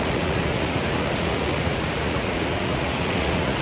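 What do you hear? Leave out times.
Fast, silt-laden Shyok River rapids rushing in a steady, loud wash of water noise, without a break or change.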